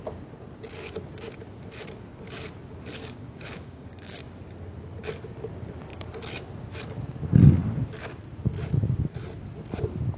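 Socket ratchet wrench clicking as it is worked back and forth to back a nut off the lawn mower engine: a long run of short sharp clicks, two or three a second. A louder dull thump comes about three-quarters of the way through.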